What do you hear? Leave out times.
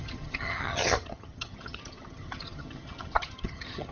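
Close-miked mouth sounds of a child eating cheesy pasta.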